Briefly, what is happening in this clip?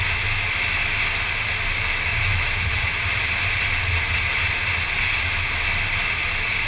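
Car driving at road speed, heard from its hood: a steady rush of wind and tyre noise with a low rumble underneath.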